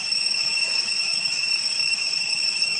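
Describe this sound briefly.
Insects in chorus: one steady, high-pitched drone with no breaks, and a few faint ticks now and then.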